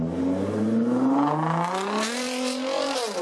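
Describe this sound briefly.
A sports car's engine revs up hard under acceleration, its pitch climbing steadily.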